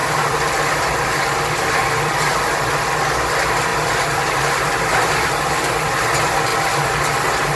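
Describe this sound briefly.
Drum-type nut roasting machine running steadily: a continuous motor hum with the noise of kernels tumbling in the turning drum as the cross-shaped agitator stirs them.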